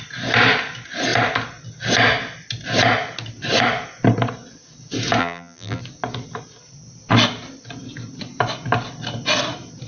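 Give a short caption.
Kitchen knife chopping carrot on a wooden cutting board.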